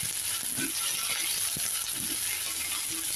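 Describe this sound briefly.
Chana dal, dry coconut and green chillies frying in a little oil in a black kadai: a steady sizzle, with a steel spoon scraping and clicking against the pan as they are stirred.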